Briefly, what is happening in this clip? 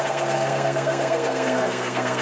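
1995 Nissan Sentra's twin-cam 16-valve four-cylinder engine running rough, firing on only two of its four cylinders; cylinders two and three are not firing.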